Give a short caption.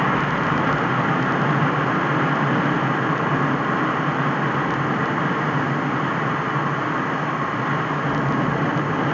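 Steady road and engine noise of a car driving at about 70 km/h, heard from inside the cabin.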